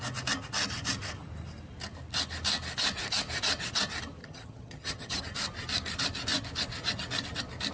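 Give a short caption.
Hand-held carbide scraper blade scraping rust off the steel crankshaft of an International Type M hit-and-miss engine, in runs of quick back-and-forth strokes with short pauses between them.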